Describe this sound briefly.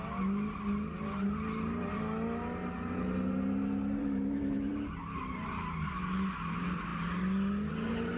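Drift car heard from inside its cabin on a drift run.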